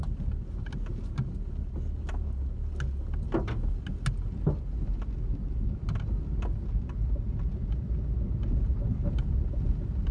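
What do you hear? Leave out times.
A Hyundai car driving over a rough dirt and rock track, heard from inside the cabin: a steady low rumble of engine and tyres.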